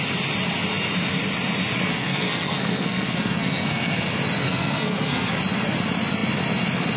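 Helicopter turbine engine running steadily: a constant rush with a high, even whine over it.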